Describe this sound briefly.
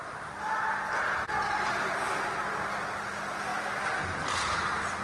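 Ice hockey play: skates scraping the ice and sharp clacks of sticks and puck.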